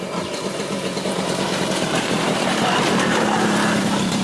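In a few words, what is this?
vehicle engine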